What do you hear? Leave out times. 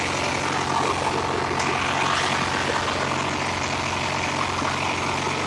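Craftsman 19.5-horsepower lawn tractor engine running steadily as the tractor drives over grass.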